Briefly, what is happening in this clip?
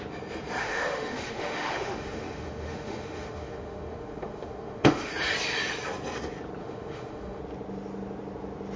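Small wooden-bodied hand plane taking shavings off the edges of a walnut and white oak serving tray. Short scraping strokes come again and again, with sharp knocks in between as the plane and tray bump the bench.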